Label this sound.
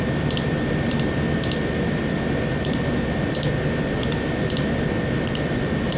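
computer mouse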